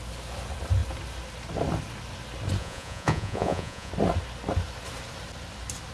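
Shredded cabbage scraped off a plastic cutting board with a spatula into a frying pan of vegetables: a run of soft scrapes and knocks over faint sizzling, then two sharp clicks near the end.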